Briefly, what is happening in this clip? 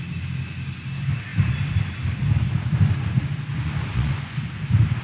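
Low, uneven rumble with a faint, steady high-pitched whine over it.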